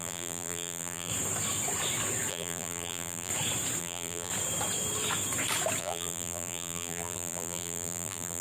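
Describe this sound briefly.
Outdoor wetland ambience: a steady high insect drone.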